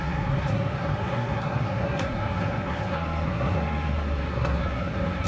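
Steady mechanical hum with two faint steady whining tones over it, and a few light clicks.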